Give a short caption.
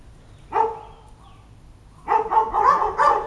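German shepherds barking in long runs of quick barks, in bouts broken by short pauses.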